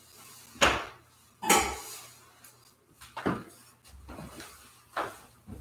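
A few light clinks and knocks, about one a second, from altar vessels such as the chalice and cruets being set down and handled during the silent offertory. The loudest two come about a half and one and a half seconds in.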